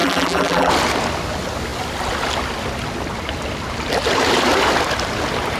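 Ocean surf: waves breaking in a rushing wash that swells at the start and again about four seconds in.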